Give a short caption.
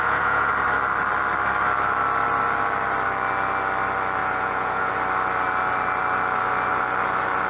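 Paramotor engine and propeller running steadily in flight, a constant pitched drone.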